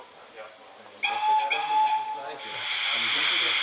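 Sound decoder of an H0 model steam locomotive giving a whistle in two blasts, the second longer, about a second in. A steady steam hiss follows and carries on.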